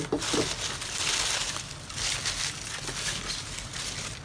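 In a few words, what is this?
dry leaves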